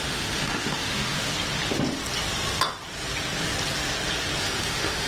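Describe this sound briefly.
Wire whisk stirring a thin cornflour mixture in a saucepan over a gas flame: a steady hiss with three sharp clinks of the whisk against the pan.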